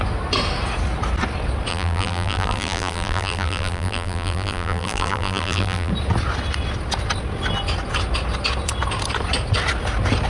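Fresh banana leaf being folded and handled by hand, giving scattered small clicks and crackles over a low steady rumble.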